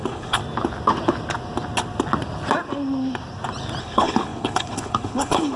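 Tennis rally on a hard court: sharp pops of racket strikes and ball bounces, the loudest a little under two and a half seconds in and again near the end, with lighter taps between them and two brief squeaks.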